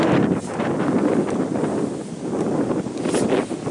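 Wind buffeting a handheld camera's microphone, with a few short crackles of rustling as the camera moves low over grass and fallen leaves.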